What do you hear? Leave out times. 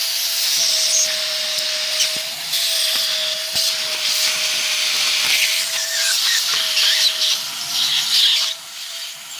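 Vacuum cleaner running with a steady whine, its nozzle sucking up crunchy foil confetti and plastic beads from a hardwood floor, giving continual crackling, rattling and clicks.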